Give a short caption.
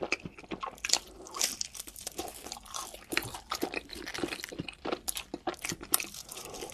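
Close-miked crunching and chewing of cheese-powder-coated fried chicken.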